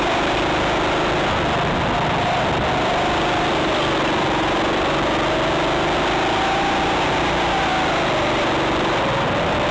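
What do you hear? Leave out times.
Go-kart engine running loud and steady while the kart laps a track, its pitch rising and falling several times as it speeds up and slows down.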